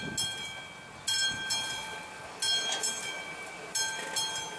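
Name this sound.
crossing bell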